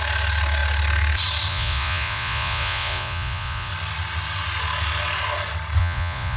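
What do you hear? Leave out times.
Benchtop wood lathe spinning up.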